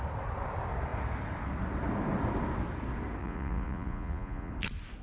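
A single sharp crack of a .177 Webley VMX Quantum air rifle shot about four and a half seconds in, over a low rushing background that swells and fades.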